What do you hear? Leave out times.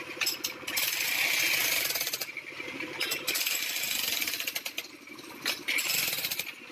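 Corded electric demolition hammer chiselling into asphalt: rapid hammering in long runs broken by a few short pauses.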